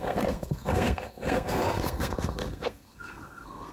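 Irregular rustling and crackling close to the microphone, which cuts off suddenly about three seconds in.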